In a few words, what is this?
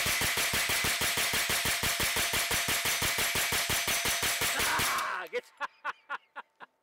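gunfire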